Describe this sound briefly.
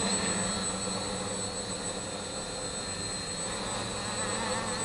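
Electric motors and propellers of a 3D-printed quadcopter buzzing steadily in flight.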